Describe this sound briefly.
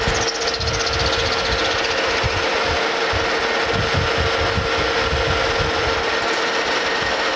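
Metal lathe running.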